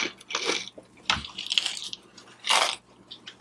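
Close-up mouth sounds of someone chewing a fried cheeseburger egg roll: several separate crunches of the crispy fried wrapper, with a sharp smack near the end as the loudest sound.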